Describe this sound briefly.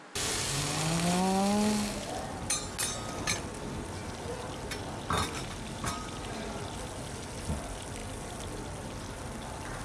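Okonomiyaki sizzling on a hot teppan griddle: a steady frying hiss, with a few sharp clicks of utensils against the griddle.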